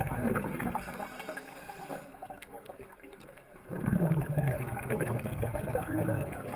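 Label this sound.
underwater bubbles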